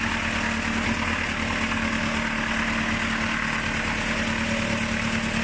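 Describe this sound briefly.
YMPJ 218 drum wood chipper running and chipping a log: a steady machine hum under a loud grinding, crunching chipping noise.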